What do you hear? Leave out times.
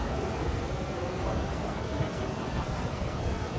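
Steady rush of churning water in a waterslide's landing pool, with faint voices over it.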